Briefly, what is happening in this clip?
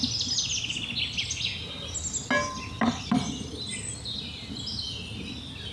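Songbirds singing.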